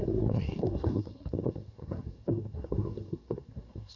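Handling noise on a handheld microphone as it is picked up and adjusted: irregular low bumps and rubbing, dying away near the end.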